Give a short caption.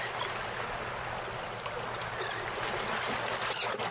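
Nestling birds chirping in short, high cheeps now and then.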